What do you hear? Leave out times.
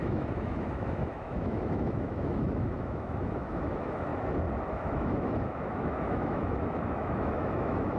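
Airliner engines running loud and steady, with wind gusting on the microphone.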